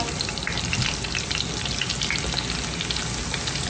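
Turkey wings frying in a cast iron skillet of cooking oil and bacon grease: a steady sizzle with scattered crackling pops.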